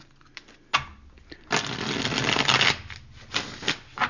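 A deck of tarot cards being shuffled by hand: a single tap about a second in, then about a second of rapid, dense card flutter, followed by a few light taps as the deck is squared.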